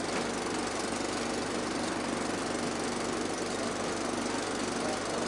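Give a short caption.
Boat engine running steadily at idle, a close, even mechanical rumble with a rapid knocking beat and a steady hum.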